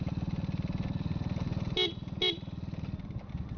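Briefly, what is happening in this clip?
Small motorcycle engine running steadily while being ridden, heard from the rider's seat.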